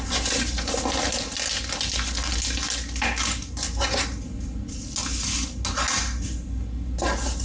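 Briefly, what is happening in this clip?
A cardboard box being opened and unpacked by hand.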